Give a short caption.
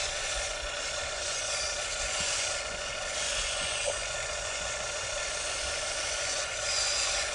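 Electric motors and gearboxes of a radio-controlled model excavator whining as it works its boom, arm and bucket to dig in mud. The whine swells and eases several times as different functions run.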